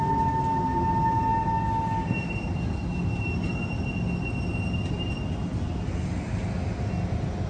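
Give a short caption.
Inside a Kawasaki C151 subway car running through a tunnel: a steady rumble of wheels on rails under a high whine held at one pitch.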